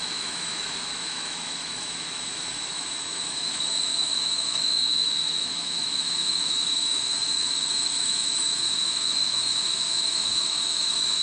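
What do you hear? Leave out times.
Plastic corrugated-hose extrusion line running.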